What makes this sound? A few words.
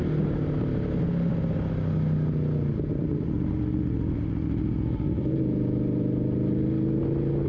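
motorcycle engine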